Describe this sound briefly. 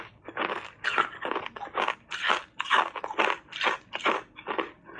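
Hard ice coated in matcha powder being crunched between the teeth, close-miked.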